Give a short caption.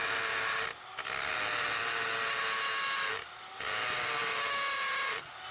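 Corded 1/2-inch hammer drill boring into the mortar joint of a brick wall. It runs hard in three stretches.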